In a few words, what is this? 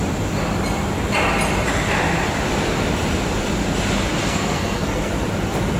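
factory machinery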